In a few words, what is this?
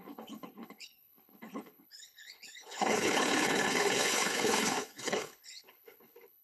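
power tool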